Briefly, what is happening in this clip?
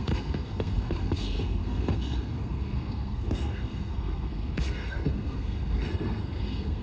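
Boxing gloves hitting as punches land in sparring: a few sharp, irregular hits.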